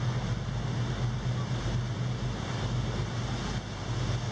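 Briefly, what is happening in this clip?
Tour boat's engine running steadily with a low hum, over the rush of water along the hull.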